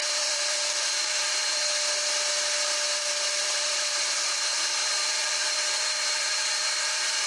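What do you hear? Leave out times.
VEVOR 6.5-gallon wet/dry shop vacuum with a 12-amp motor running steadily with a high whine, its hose and swivel brush head drawing up dry leaves and pine needles.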